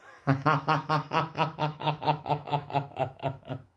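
A person laughing: a long run of quick, even 'ha' pulses, about six a second, starting about half a second in and stopping near the end.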